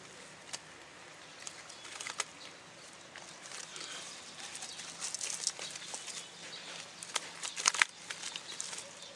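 Freshly netted fish flapping and slapping against a wet cast net and the grass as they are picked out by hand, in irregular sharp slaps with rustling of the net.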